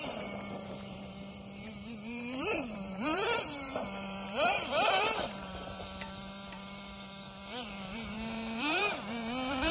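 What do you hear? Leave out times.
Traxxas Jato 3.3 nitro RC car's two-stroke nitro engine revving hard in repeated bursts, its high buzzing pitch rising and falling. Between runs it drops back to a steady idle.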